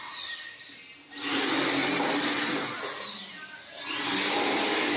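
Small corded electric drill boring holes into a wooden board. It runs in short bursts with a high whine that falls in pitch as it winds down, and is started again about a second in and near four seconds.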